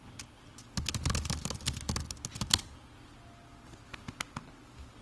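Typing on a computer keyboard: a quick run of keystrokes from about a half to two and a half seconds in, then a few scattered key presses.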